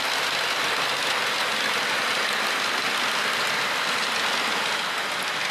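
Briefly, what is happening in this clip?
OO gauge model train running along the track: a steady rolling hiss of metal wheels on the rails.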